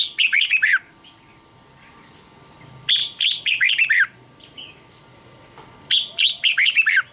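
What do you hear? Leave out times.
Red-whiskered bulbul singing.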